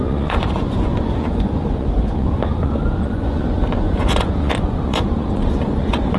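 A siren wailing faintly in a slow rise and fall, over a steady low background rumble, with a few sharp clicks.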